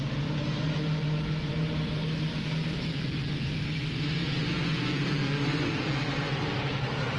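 A large pack of enduro dirt bikes racing off together, many engines running hard at once in a dense, steady drone. It starts abruptly a moment in.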